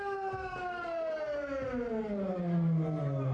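A siren wailing and winding down, its pitch falling steadily and smoothly over about four seconds.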